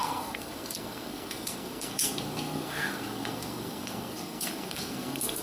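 Carabiners and quickdraws racked on a climber's harness clinking in scattered sharp metallic clicks, the loudest a little over one and a half seconds in.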